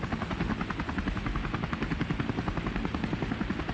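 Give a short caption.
Helicopter main rotor beating steadily: a rapid, even thumping over a steady low engine hum.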